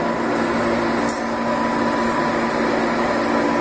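A steady machine hum made of several held tones, one low and one higher and whining, that does not change.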